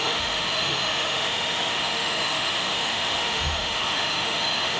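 Vacuum cleaner running steadily with a high whine, its hose being worked over a pipe organ windchest. A brief low bump about two-thirds of the way in.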